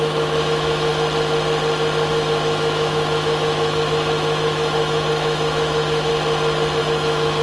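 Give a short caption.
Steady electrical hum and hiss with a constant mid-pitched tone, unchanging throughout: background noise of a silent 8mm film transfer, with no soundtrack of its own.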